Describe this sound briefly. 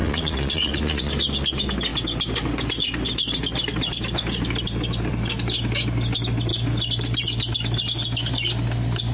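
Sany SY55C mini excavator's Isuzu 4JG1 four-cylinder diesel engine running steadily.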